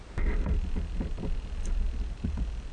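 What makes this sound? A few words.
underwater water noise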